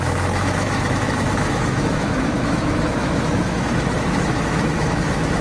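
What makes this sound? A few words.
bulldozer engine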